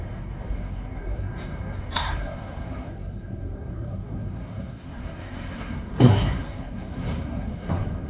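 Wire meat hooks clinking and knocking as pieces of pig offal are hung up from the rafters, over a low steady hum. There is a sharp click about two seconds in and a louder knock about six seconds in.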